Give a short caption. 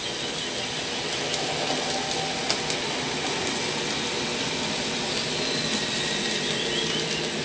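N scale model freight train running around a layout loop: a steady, fairly quiet running noise of the locomotive motors and wheels on the track, with a faint high whine at times.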